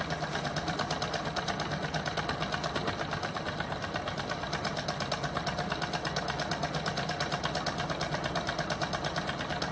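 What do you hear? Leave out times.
Small home-built gamma-type Stirling engine, heated by a methylated-spirits burner, running steadily with a fast, even mechanical rhythm.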